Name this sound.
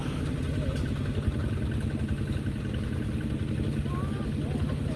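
engine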